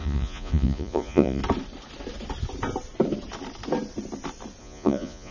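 A wooden pestle pounding small green fruits in a metal cooking pot, crushing them for juice: irregular dull knocks, about two a second.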